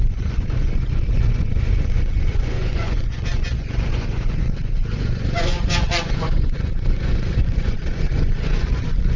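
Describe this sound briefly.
Wind rumble on the rider's microphone over a Bajaj Dominar's single-cylinder engine running at a steady cruise.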